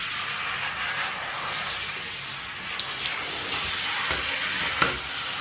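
Handheld bathtub shower head spraying water while a Shih Tzu is rinsed: a steady hiss of running water, with a short knock near the end.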